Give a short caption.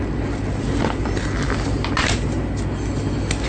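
Paper pages of a printed instruction booklet being flipped and handled: a few short rustles of paper.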